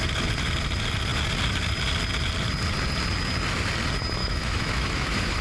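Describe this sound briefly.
Cabin noise of a 1980 Bell 206B3 JetRanger helicopter in level flight: a steady, loud low rumble from the rotor and Allison 250 turboshaft engine, with thin steady high whines above it.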